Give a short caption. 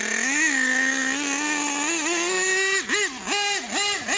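HPI Savage X 4.6 RC truck's 4.6 cc nitro engine revving: first a held, wavering rev.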